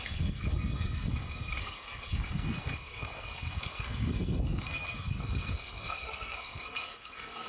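Stainless-steel food bowl scraping and rattling across a concrete floor as a puppy with its head in it shoves it along while eating. It cuts off suddenly near the end.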